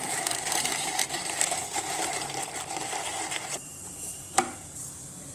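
Hand-operated food chopper working through tomato pieces, a dense rattling of blades and food for about four seconds. It stops, and a sharp plastic click follows about a second later.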